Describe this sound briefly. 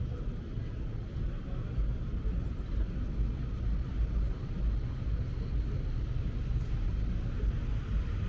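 Busy outdoor city ambience: a steady low rumble with passers-by talking.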